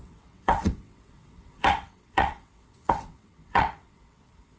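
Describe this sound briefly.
Kitchen knife chopping boiled egg whites on a wooden cutting board.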